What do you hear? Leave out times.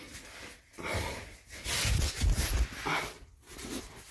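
A person's breathing and the rustle of their movement while crawling over cave floor, in short rushes of noise.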